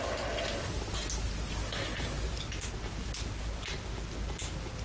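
Light, sharp clicks spaced irregularly as the plastic parts of a UK 13 amp plug and its fuse carrier are handled and fitted.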